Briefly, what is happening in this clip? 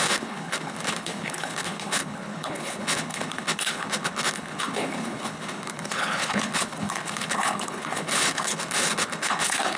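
Handling noise as a Victor VC97 multimeter is pulled out of its rubber holster: scattered clicks of plastic and rubbing of rubber.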